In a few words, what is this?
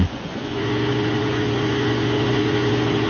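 fan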